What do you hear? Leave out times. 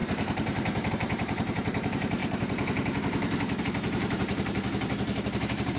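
Engine of a klotok riverboat running under way, a rapid, even put-put knocking that carries on steadily, the noise the boat is named for.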